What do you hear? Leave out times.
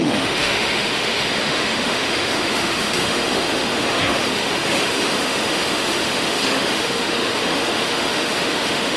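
Heavy rain pouring steadily.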